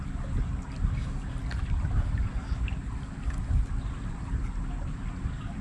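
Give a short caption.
Shallow running water splashing and trickling as a gloved hand stirs and lifts stones and gravel on a creek bed, with knocks of stone on stone.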